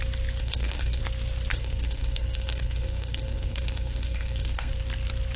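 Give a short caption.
Mustard seeds, curry leaves and a dried red chilli crackling in hot oil in a small pan: a steady sizzle with scattered sharp pops.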